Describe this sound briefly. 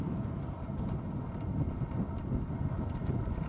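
Steady low rumble of wind buffeting and road vibration picked up by a handlebar-mounted GoPro Hero 2 on a moving bicycle rolling over asphalt.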